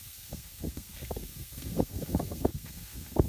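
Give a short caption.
Irregular gusty rumbling on the microphone outdoors, with rustling in dry grass and indistinct voices.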